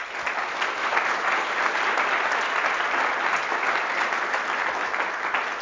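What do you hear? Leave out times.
Audience applauding.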